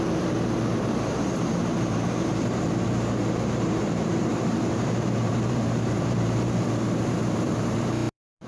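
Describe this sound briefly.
Steady machinery drone of a production floor.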